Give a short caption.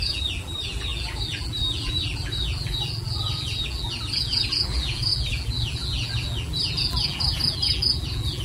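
Dense, continuous high-pitched chirping.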